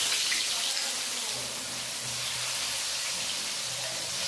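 Chopped onions frying in hot oil in a metal kadai: a steady, loud sizzle as handfuls of onion are dropped into the oil.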